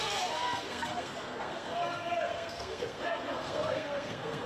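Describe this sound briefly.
Players shouting and calling to each other across an open-air football pitch during play, some calls long and drawn out, over the general noise of the ground.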